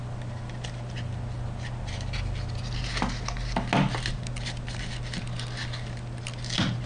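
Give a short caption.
Plastic housing of a BlackBerry Curve 8520 phone being pried apart by hand: a handful of sharp clicks and snaps as the casing clips give way, scattered between quieter scraping and handling rustle, over a steady low hum.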